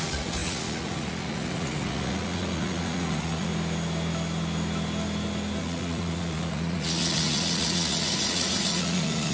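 Steady motor running with an even low hum, no let-up; the hiss over it changes abruptly about seven seconds in.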